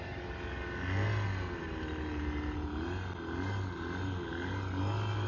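A fishing boat's engine running, its pitch rising and falling as it manoeuvres to hold the purse seiner in place while the net is hauled in.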